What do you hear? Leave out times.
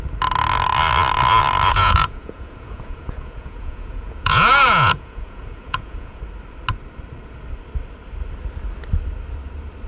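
Steady rush of river water pouring over a weir.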